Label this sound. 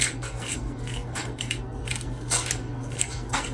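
spice grinder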